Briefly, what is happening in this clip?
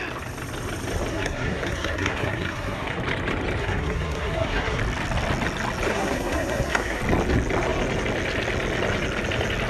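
A boat engine idling steadily, mixed with wind and water noise.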